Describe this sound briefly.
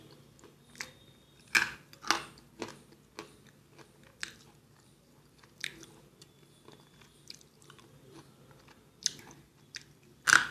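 Eagle-brand slate pencils being bitten and chewed: sharp, irregular crunches, with a few loud snaps among softer crunching.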